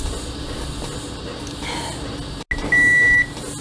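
Konica Minolta bizhub C353 copier's control panel giving one steady high beep, about half a second long, a little under three seconds in, as it flags originals left on the scanner glass. Before it, only a faint steady hum.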